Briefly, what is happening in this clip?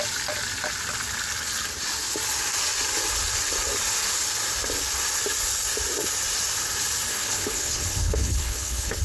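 Diced raw chicken sizzling as it fries in hot oil with garlic in an aluminium pot.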